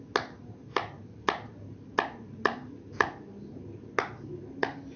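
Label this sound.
pop-it toy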